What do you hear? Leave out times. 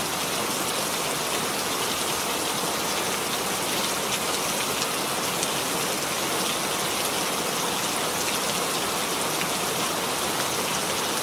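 Heavy rain falling steadily, a dense even hiss with scattered faint drop ticks.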